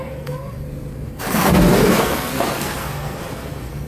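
A person jumping into a swimming pool: a big splash about one and a half seconds in, then water churning and settling.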